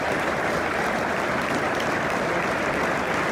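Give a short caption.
A full football-stadium crowd clapping steadily in a dense, unbroken wash of applause: a minute's applause in tribute.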